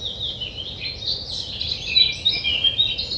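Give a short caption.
Small songbirds singing in woodland.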